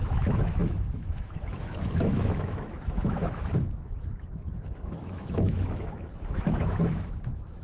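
Water rushing and splashing along the hull of a rowing shell under way, swelling and easing with the rowing strokes.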